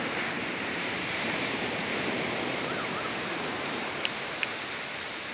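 Surf of a rough sea breaking on the beach: a steady rushing noise.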